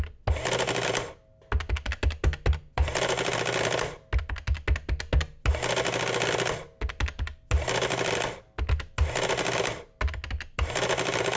Sound effects > Objects / House appliances
A TI 5045II electric calculator being used to generate a paper tape. Minimal processing mostly minor noise reduction and level balancing. Lots of data entry on keypad, so edit out the number of entries you want and then add a paper rip to the end if desired. You can find paper rips at: #2:13 #2:56 #2:59 #3:04 Recorded on Zoom F6 with AT2020 microphone.
adding, Calculator, machine